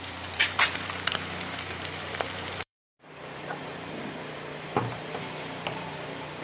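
Eggs frying sunny-side up in oil in a nonstick pan: a sizzle over a steady low hum, with several sharp pops of spitting oil. After a short gap, a steady low hum with scattered light taps and clicks as a utensil works in a bowl.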